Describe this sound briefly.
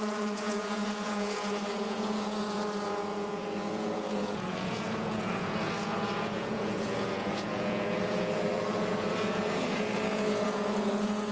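Several stock car engines running hard around a short oval.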